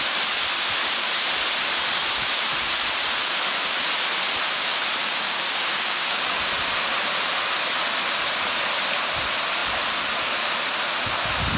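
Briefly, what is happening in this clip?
Waterfall cascading over a steep rock face: a steady, unbroken rush of falling water.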